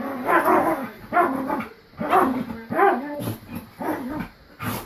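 Dog barking in a run of short, pitched calls, about one every three-quarters of a second, while play-fighting with a person.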